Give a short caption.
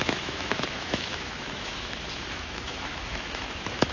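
Steady rain hissing, with scattered sharp ticks of drops landing close by.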